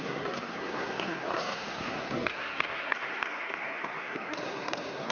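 Table tennis rally: the ball clicks sharply and irregularly as it is struck back and forth off the rubber bats and bounces on the table.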